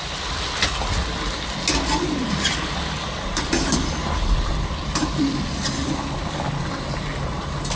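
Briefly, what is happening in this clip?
Large pot of water at a rolling boil with sticky rice balls cooking in it: a steady bubbling rumble.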